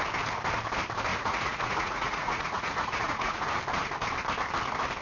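Audience applauding, a dense patter of many hands clapping that thins out at the end.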